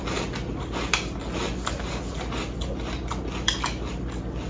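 A person eating Cap'n Crunch Halloween Crunch cereal in milk: faint crunching as it is chewed, with occasional light clicks of a metal spoon against the bowl.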